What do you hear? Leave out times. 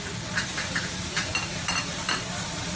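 Food sizzling on a teppanyaki steel griddle, with the chef's metal spatula clacking and scraping against the plate in sharp, irregular knocks, over a steady low hum.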